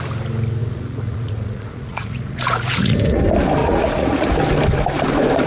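Shallow river water splashing and sloshing around a plastic fishing kayak as it is walked through the water, with small knocks on the hull and a low rumble. It starts about three seconds in, after a quieter stretch with a faint steady hum.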